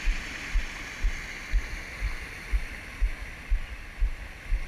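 Water pouring out of a corrugated metal culvert into a stream, a steady rushing. A deep, evenly spaced thump comes exactly twice a second over it.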